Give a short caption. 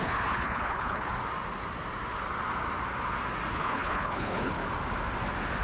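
Road traffic: a vehicle passing by.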